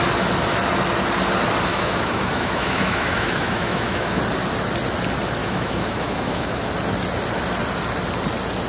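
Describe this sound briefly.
Heavy rain pouring down in a steady, dense hiss.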